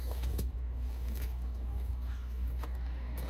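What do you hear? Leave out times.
A vehicle engine idling with a steady low rumble, with a few scattered footsteps crunching on gravel.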